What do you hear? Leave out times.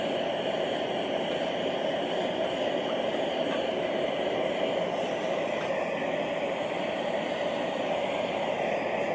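Small forge burner running with a steady rushing noise that does not change.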